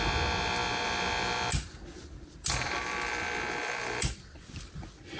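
Front-load washing machine drain pump motor running on a test cord with a steady hum. A switch click stops it nearly one and a half seconds in. Another click about a second later starts it humming again, more faintly, until a third click stops it about a second and a half later. The pump runs, but the owner says it does not pump, since its impeller turns with no resistance.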